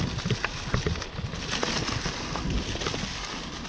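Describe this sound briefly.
Mountain bike rolling over a dirt trail strewn with dry leaves: the tyres crackle over the leaves and twigs, with irregular clicks and rattles from the bike, over a steady low rumble.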